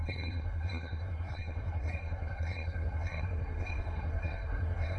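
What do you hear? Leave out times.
EMD SD40 diesel-electric locomotive with a two-stroke V16 engine, running with a strong steady low throb as it pulls the train in slowly.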